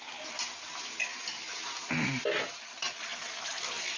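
Marinated chicken pieces frying and sizzling in a kadai as a spatula stirs and scrapes them around the pan. About two seconds in there is a brief louder noise.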